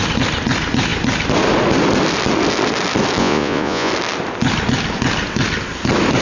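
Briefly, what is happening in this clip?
Multi-shot consumer fireworks battery firing shell after shell into the air, each one bursting with pops and crackling.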